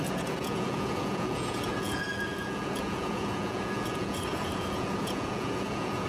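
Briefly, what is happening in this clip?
Vertical lathe cutting a large steel gear as it spins: a steady grinding machine noise with a few thin whining tones, and scattered sharp clicks as metal chips fly off.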